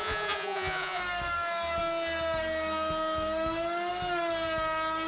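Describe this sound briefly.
Router in a benchtop router table running with a steady high whine.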